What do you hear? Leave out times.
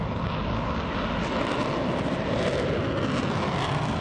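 F-22 Raptor's twin Pratt & Whitney F119 turbofan engines in afterburner as the jet lifts off and climbs steeply: a loud, steady rush of jet noise.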